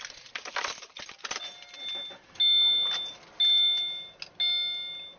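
Car keys jangling on their ring as the key is turned in the ignition, then the car's dashboard warning chime dinging about once a second, each ding ringing and fading.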